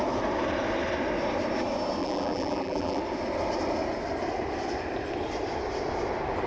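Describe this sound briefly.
Jet airliner flying past, a continuous rush of engine noise with tones that drift slowly in pitch.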